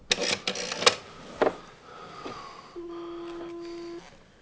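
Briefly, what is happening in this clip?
Rotary telephone dial being turned and let run back, again and again.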